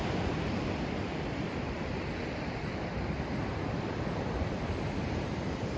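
Steady rushing noise of sea surf and wind, with a low wind rumble on the microphone.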